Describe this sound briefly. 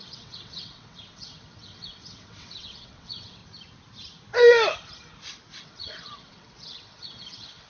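Continual high chirping over a low steady background rumble.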